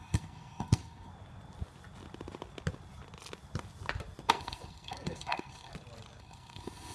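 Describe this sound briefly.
Toddlers playing with a plastic tee-ball set: scattered sharp taps and knocks of plastic against plastic and concrete, with brief bits of child babble.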